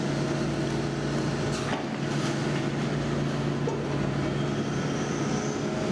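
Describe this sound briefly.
Hitachi Zaxis 225 USRLC excavator's diesel engine running steadily under load, with its hydraulics working as it digs wet clay and swings a full bucket over a truck.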